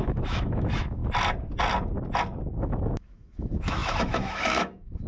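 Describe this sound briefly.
Power drill driving fasteners into wooden roof rafters, running in long bursts of repeated sharp strokes, with quieter scattered clicks and knocks on the timber framing in between.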